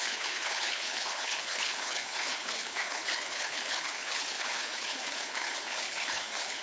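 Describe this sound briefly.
Audience applauding at length in a large hall, a dense, even clapping that starts all at once and holds a steady level.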